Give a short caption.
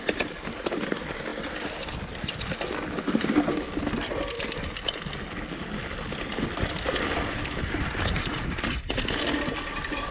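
Mountain bike riding down a dirt forest trail: a continuous rumble of tyres on dirt and pine needles, with the bike rattling and knocking over bumps.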